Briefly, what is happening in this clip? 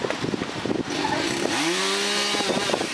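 Two-stroke chainsaw cutting up fallen tree branches.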